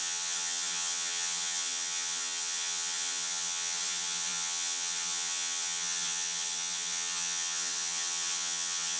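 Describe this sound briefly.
Red corded rotary hammer drill running continuously, boring down with a 12 mm bit into a grey mineral surface.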